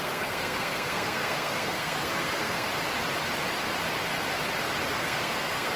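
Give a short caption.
Heavy rain pouring down steadily, an even rushing hiss with no let-up.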